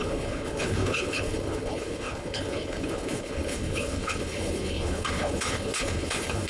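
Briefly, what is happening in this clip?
Pav bhaji sizzling on a large flat tawa griddle as it is mashed and stirred with a steel masher, the metal scraping and clicking against the griddle.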